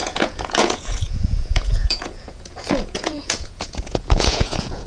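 A hand rummaging through a plastic tub packed with markers, crayons and pencils, which clatter and rattle against each other in quick, irregular knocks.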